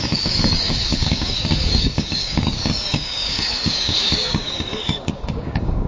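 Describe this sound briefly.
Frozen Sun fan barrage firework cake firing.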